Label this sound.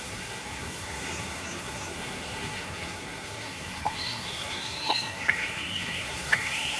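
rain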